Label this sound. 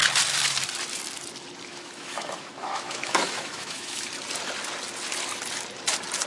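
aluminium foil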